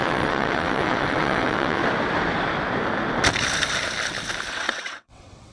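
Steady rushing wind noise on the onboard camera of a small RC airplane flying low and fast. About three and a half seconds in it turns into a scratchy rustle as the plane ploughs through tall grass, then cuts off abruptly, leaving a faint outdoor background.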